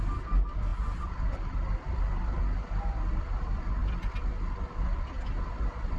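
CAT 938G wheel loader's diesel engine running steadily, heard from inside the cab.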